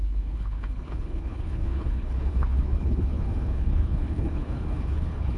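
Vehicle driving: a steady low rumble of engine and road noise, with a few faint clicks and knocks.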